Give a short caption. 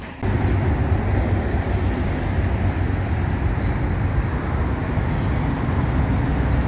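Steady low road-traffic or vehicle noise, broken by abrupt edits.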